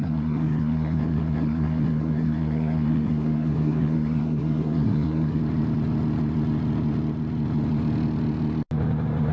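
Aktiv Panther snowmobile engine idling at a steady, unchanging pitch. The sound breaks off for an instant near the end.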